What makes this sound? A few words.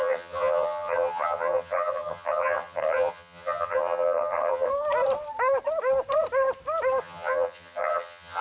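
beagle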